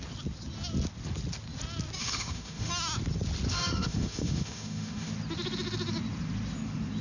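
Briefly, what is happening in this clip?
Several bottle-fed Zwartbles lambs bleating: about six short, wavering calls scattered through, over a steady low rumble.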